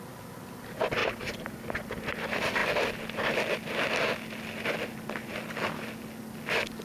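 A cat playing at a plastic ball-track toy on carpet: irregular scraping and rattling with several sharp clicks, starting about half a second in.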